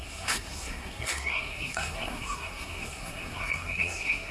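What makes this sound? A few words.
hoe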